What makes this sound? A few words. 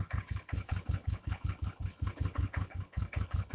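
motorcycle engine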